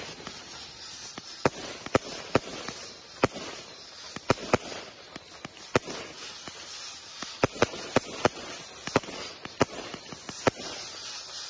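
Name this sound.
fireworks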